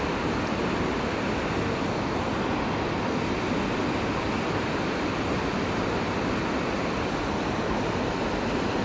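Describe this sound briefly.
Water spilling over a low-head dam and churning below it: a steady, even rush with no change in level.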